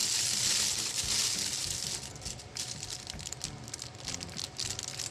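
Kitchen knife peeling an apple in one continuous strip: a run of small crunching clicks as the blade cuts under the skin. A louder hissing noise fills the first second or so.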